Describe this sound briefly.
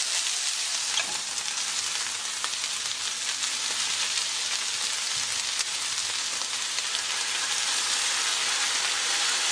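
Food sizzling in a hot frying pan. First an egg frying gently with some crackles.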